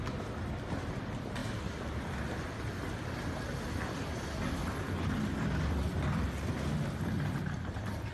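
Wheeled suitcases rolling over a hard floor, a steady rumble with light clicks that swells a little about halfway through.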